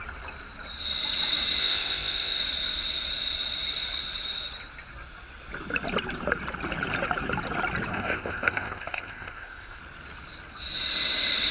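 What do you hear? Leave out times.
Scuba diver breathing through a regulator, heard underwater by the diver's own helmet-less handheld camera.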